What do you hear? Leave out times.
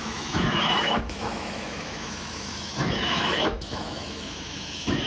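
Carpet-extraction stair tool spraying and sucking across carpeted stair treads.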